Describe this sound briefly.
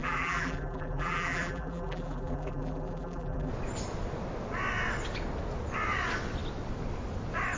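A crow cawing, harsh calls mostly in pairs that come several times, over scattered high, thin chirps of small songbirds and a steady low rumble.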